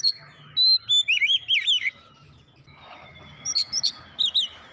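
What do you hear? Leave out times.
Oriental magpie-robin singing loudly and continuously.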